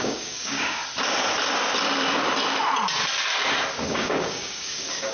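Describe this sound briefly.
Pneumatic impact wrench running in several bursts, hammering with a hiss of air as it loosens the nuts on a Cub Cadet riding mower's deck spindles and pulleys.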